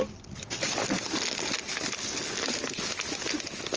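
Black plastic garbage bag rustling and crinkling as gloved hands rummage inside it, with scattered light knocks from the things in the bag.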